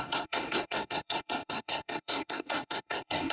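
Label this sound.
whisking batter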